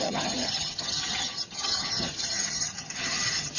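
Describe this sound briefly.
Manual chain hoist being hauled by its hand chain.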